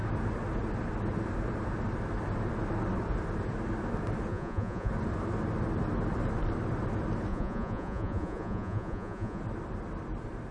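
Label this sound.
car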